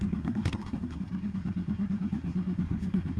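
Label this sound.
motorcycle engine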